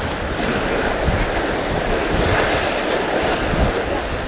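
Sea waves washing and splashing against the concrete blocks of a breakwater, with wind on the microphone.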